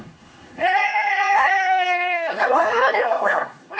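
A long howl-like cry held at one steady pitch for nearly two seconds, starting about a second in, followed by shorter wavering cries.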